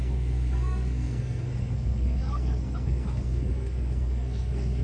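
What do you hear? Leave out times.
Sailboat's engine running with a steady low drone.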